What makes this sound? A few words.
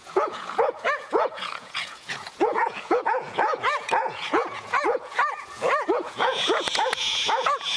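dog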